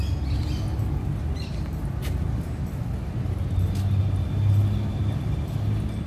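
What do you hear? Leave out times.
Steady low rumble of city traffic or wind.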